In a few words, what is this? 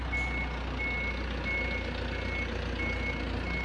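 forklift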